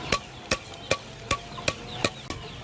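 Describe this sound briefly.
Long wooden pestle pounding black peppercorns in a wooden mortar.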